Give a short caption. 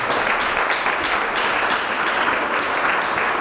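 Audience applauding, a steady clapping that holds at the same level throughout.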